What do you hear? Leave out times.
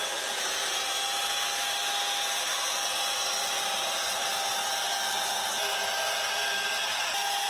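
Chainsaws running at full throttle, cutting into large blocks of wood with a steady high whine.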